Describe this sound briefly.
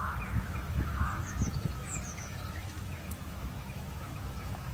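Outdoor ambience at a pond.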